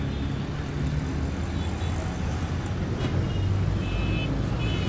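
Low, steady background rumble, with a few faint high tones coming and going.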